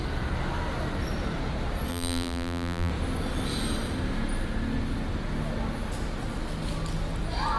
New Taipei City Art Center, Banqiao Dist. - In the hall outside the library
In the hall outside the library, Children were playing, Traffic Sound, birds sound